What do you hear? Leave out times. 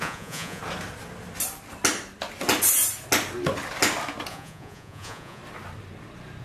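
Steel shovels scraping and chopping through a damp sand-and-cement mortar mix on a concrete floor.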